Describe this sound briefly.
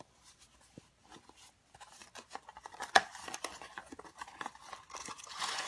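A small cardboard blind box and its paper packaging being handled and opened by hand: bursts of rustling, tearing and crinkling.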